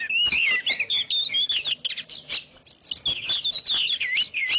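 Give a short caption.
Orange-headed thrush singing loudly and without let-up: a fast, varied warble of high whistles and chirps.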